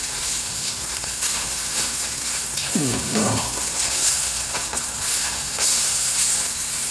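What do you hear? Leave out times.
Scrambled egg sizzling in hot oil in a seasoned cast iron wok, with a steady frying hiss, while a spatula stirs and pushes it around, scraping and tapping against the iron now and then.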